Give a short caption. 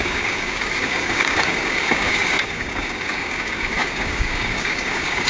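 Steady rain falling, with wind gusts rumbling on the microphone.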